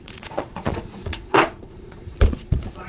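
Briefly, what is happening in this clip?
Trading card boxes being unpacked: cardboard tearing and packs crinkling as they are handled, with irregular rips and knocks.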